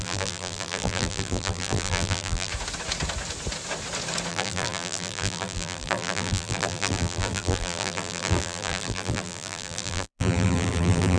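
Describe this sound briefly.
Hail and rain pelting the ground: a dense, steady patter of many small hits.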